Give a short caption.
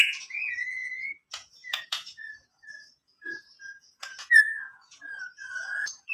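White-rumped shama (murai batu) singing: bursts of varied whistled phrases and rapid chattering notes, broken by sharp clicks and short pauses.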